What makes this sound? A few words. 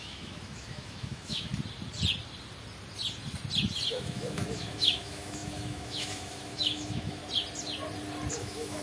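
birds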